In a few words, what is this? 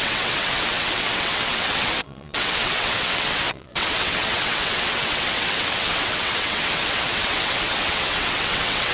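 static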